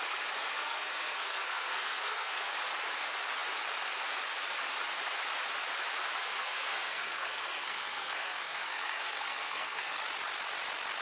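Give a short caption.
Steady rush of a waterfall sheeting down a wet rock slab: a continuous, even water noise.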